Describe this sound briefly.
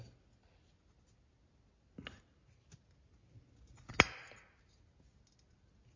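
Metal moped engine parts (crankcase and cylinder) being handled.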